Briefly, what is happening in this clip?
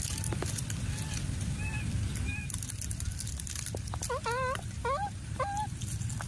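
Baby monkey giving short wavering calls in bursts.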